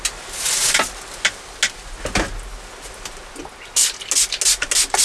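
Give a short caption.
Handling noises at a wooden table and wall rack.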